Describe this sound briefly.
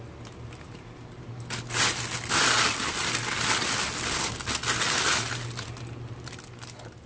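Thin plastic bag crinkling and rustling in irregular bursts as marinated chicken pieces are tipped out of it into a bowl, with a sharp click at one point.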